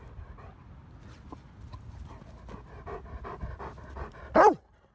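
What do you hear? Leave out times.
Chocolate Labrador retriever panting in a steady rhythm at close range.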